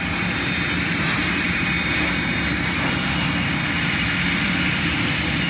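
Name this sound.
airplane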